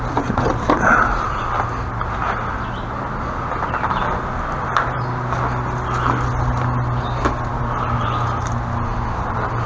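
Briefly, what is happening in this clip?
Scattered knocks, clatters and scrapes of yard equipment being moved about by hand, over a steady low hum.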